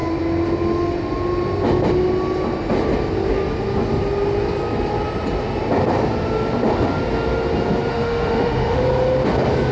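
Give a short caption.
Meitetsu Bisai Line electric train heard from inside the car.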